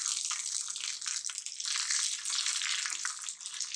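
Green chillies sizzling in hot oil in a small kadhai, with mustard and sesame seeds crackling and spluttering, stirred with a steel spoon. A dense, steady crackle with many small pops.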